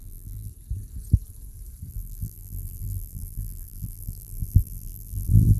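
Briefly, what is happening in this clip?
Low rumbling and scattered dull thumps on a handheld phone's microphone.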